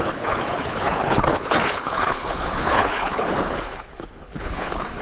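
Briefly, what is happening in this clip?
Skis hissing and scraping over the snow during a downhill run, the rush of noise swelling and fading with each turn, with wind rumbling on the microphone.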